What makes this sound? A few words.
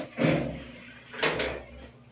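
knocks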